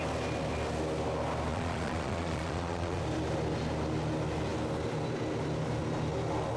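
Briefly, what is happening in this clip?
A passenger hovercraft's twin ducted air propellers and engines running loud and steady as the craft moves on its skirt across a concrete apron.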